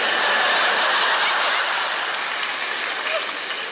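Studio audience applauding a comedian's punchline: a dense clapping starts at once and slowly eases off.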